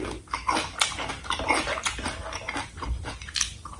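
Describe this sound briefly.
A man chewing and biting food close to the microphone: a steady run of small wet clicks and crunches as he eats rice, mussels and crisp raw bok choy stalks.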